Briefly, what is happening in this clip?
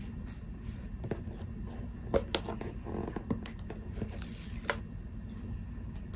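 Paper and cardboard being handled.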